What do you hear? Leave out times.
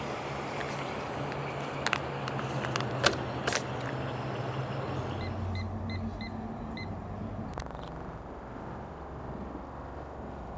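Self-heating meal kit being readied.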